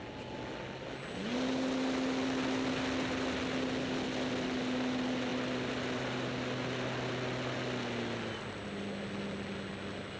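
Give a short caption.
Electric motor and propeller of an Apprentice S15E RC trainer plane, heard from a camera on its wing, droning steadily with wind rushing over the microphone.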